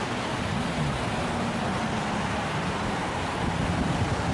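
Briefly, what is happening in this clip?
Steady rain falling on an umbrella held overhead, mixed with the hiss of car tyres on a wet multi-lane road; the rain is getting heavier.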